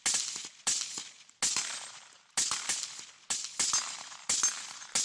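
Gunshots fired in a steady string, about ten sharp reports at a bit under one a second, each with a short ringing decay.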